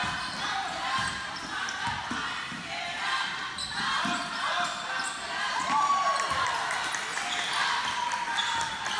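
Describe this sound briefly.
Basketball dribbled on a hardwood gym floor during play, the bounces echoing in the hall.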